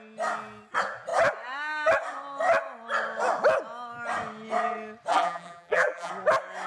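A dog giving a steady run of short barks and yips, about two a second, each one bending in pitch.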